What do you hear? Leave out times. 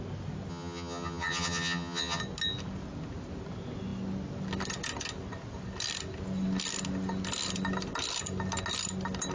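Socket ratchet clicking in repeated strokes with short pauses as a bolt above the propeller on a Mercury 50 hp outboard's lower unit is backed out. A low steady hum joins in during the latter part.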